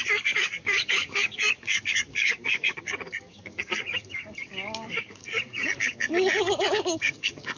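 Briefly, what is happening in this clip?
Mallards quacking in quick, rapid runs as they feed.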